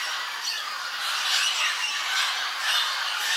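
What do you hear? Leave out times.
A large mixed flock of parrots feeding on a clay bank, many birds squawking and chattering at once in a dense, unbroken din of overlapping calls.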